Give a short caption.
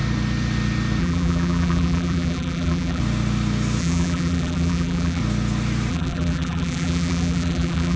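Sino Star S9 touchless car wash machine running: a steady low machine hum, with a high hiss that swells a few times.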